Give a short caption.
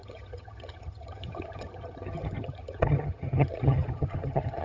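Muffled underwater noise picked up by a camera in a waterproof housing.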